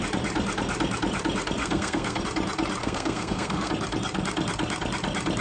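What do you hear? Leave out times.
Lister CS 6 hp single-cylinder stationary diesel engine running steadily, an even, rapid beat of firing strokes that holds the same pace throughout.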